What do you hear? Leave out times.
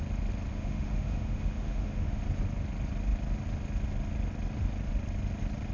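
A boat's engine running steadily at low speed, a constant low hum.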